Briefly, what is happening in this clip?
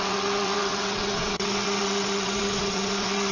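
Haas CNC mill's spindle whining steadily on one pitch over an even hiss as a PVD-coated end mill takes a light finishing pass across the bevel of a hardened 20CV steel knife blade.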